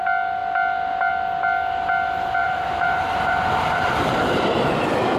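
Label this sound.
train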